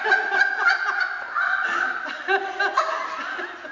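A woman laughing in repeated chuckles and snickers, fading out near the end.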